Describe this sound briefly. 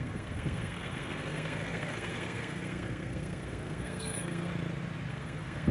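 Road traffic: motorcycles riding past, their small engines running, over an uneven low rumble.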